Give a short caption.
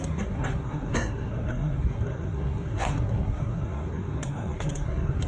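Scattered light metallic clicks, taps and scrapes of hands handling the metal parts of a partly assembled Aprilia RSV4 engine, its cam gears and timing chain, over a steady low background hum.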